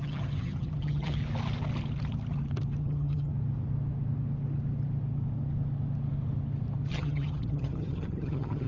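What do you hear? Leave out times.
A motorboat engine running steadily nearby.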